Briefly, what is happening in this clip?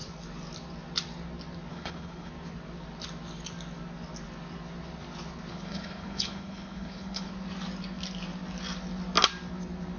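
Close-miked chewing of food (noodles and pizza), with small wet mouth clicks and smacks over a steady low hum.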